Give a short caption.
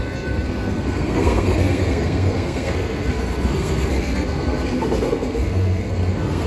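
Freight train of enclosed autorack cars rolling past, a continuous loud rumble of steel wheels on the rails that swells and eases as each car goes by.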